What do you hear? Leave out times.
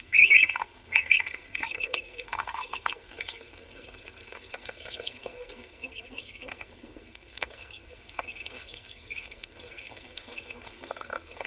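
Ducklings peeping.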